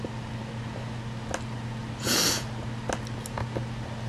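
A short sniff about two seconds in, over a steady low hum, with a few faint sharp clicks scattered through.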